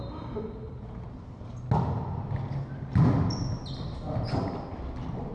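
A volleyball hit twice during a rally: a sharp smack about two seconds in and another hit about a second later, echoing in a large gym. Short high squeaks of sneakers on the wooden floor follow the second hit.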